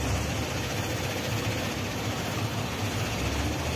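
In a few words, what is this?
diesel engine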